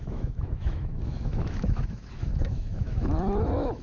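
A downhill mountain bike rattles and clatters over a rough dirt trail, with steady tyre and trail rumble and frequent knocks from the chain and frame. Near the end a person lets out a long, drawn-out shout that rises and then falls in pitch.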